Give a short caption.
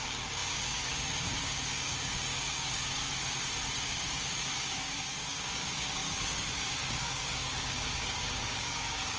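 Large sawmill log band saw running and ripping lengthwise through a big mahogany log: a steady hiss of the blade cutting the wood over the low hum of the drive.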